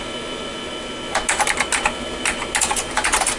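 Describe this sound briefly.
Typing on a vintage Nan Tan Computing keyboard with mechanical key switches.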